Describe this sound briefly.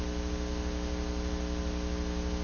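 Steady electrical mains hum over an even hiss, unchanging throughout.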